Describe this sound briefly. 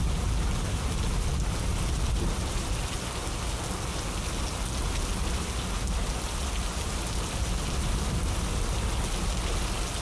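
Steady rain falling, an even hiss of drops.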